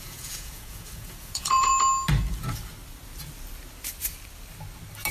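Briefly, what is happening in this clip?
Scattered metallic clicks, taps and knocks from handling the rusty parts of a circa-1950 JC Unis toy steam engine.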